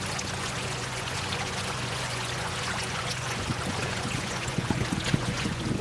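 Muddy water rushing and churning as it pours out of a concrete-block inlet and floods down a grassy field channel. It grows louder and more uneven in the second half.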